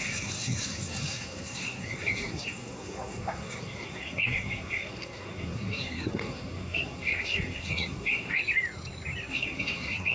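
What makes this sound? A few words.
birds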